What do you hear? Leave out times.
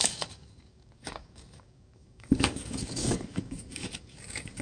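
Paper rustling and crinkling in the hands as it is folded and creased into an origami ninja star: faint, irregular rustles with a few sharper crackles and clicks.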